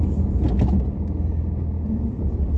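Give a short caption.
Cummins 5.9-litre diesel of a one-ton Dodge pickup running, heard from inside the cab.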